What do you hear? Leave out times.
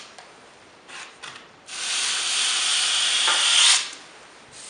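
Hand sanding along the dadoes cut into plywood strips, smoothing the grooves.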